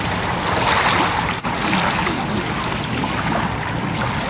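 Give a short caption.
Small waves washing on a shingle shore, with wind on the microphone and a low steady hum in the background.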